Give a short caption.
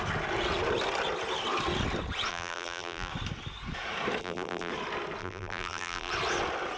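Arrma Infraction 3S BLX 1/8-scale RC car running flat out on loose dirt and gravel. Its 3660 brushless motor whines, and its tyres scrabble and scrape over the gravel. The sound surges and falls away as the throttle is worked, dipping briefly a couple of times.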